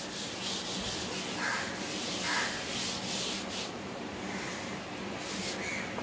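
Chalkboard eraser wiping across a chalkboard in faint, repeated rubbing strokes that ease off after about four seconds.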